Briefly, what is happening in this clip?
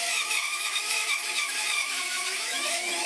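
Bandsaw running and cutting a mahogany piece at a 45-degree bevel: a steady motor hum with a whine that sweeps up and down in pitch as the wood is fed through.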